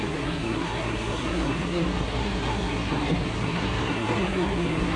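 Chairlift machinery running with a steady low mechanical hum as the chair rides on its cable.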